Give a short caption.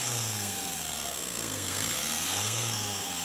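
Dacia Sandero Stepway's turbodiesel engine running and revved up and down several times, with a thin whine rising and falling with the revs, on its freshly fitted rebuilt turbocharger.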